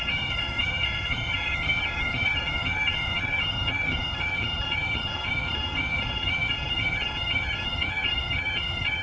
Callerton Parkway, Woolsington, UK - Callerton Parkway Level Crossing
Level Crossing at Callerton Parkway Metro Station. Sound of Level Crossing warning, cars going over crossing and Metro train going to Newcastle Airport. Also people getting off train. Recorded on Sony PCM-M10.